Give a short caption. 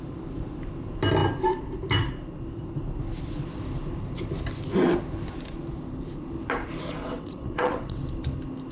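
Cookware handling: a few sharp clinks and knocks of a pot lid and pans.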